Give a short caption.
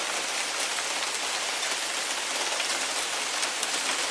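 Heavy rain falling steadily, a dense even hiss with single drop hits ticking through it.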